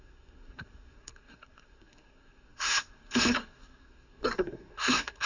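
Cordless drill driving a screw into the wooden underside of a counter, run in five short bursts in the last three seconds after a few faint clicks.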